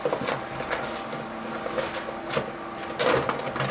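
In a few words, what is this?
laptop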